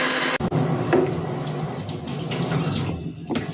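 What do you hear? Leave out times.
Electric countertop blender running steadily, puréeing a thick orange mixture.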